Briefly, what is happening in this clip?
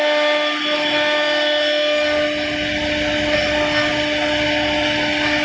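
CNC router spindle running at a steady, high-pitched whine while its bit carves a relief pattern into a wooden door panel, with the rough hiss of the cutting wood.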